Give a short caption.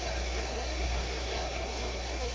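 Bench grinder running steadily with a polishing wheel, a constant motor hum and hiss as a Damascus steel knife blade is held against the wheel for final buffing.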